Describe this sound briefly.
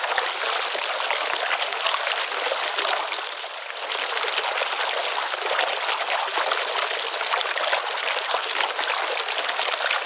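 Water pouring and trickling steadily into a pond.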